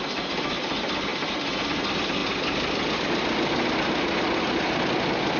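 1927 White dump truck's flathead engine running steadily, a little louder from about three seconds in.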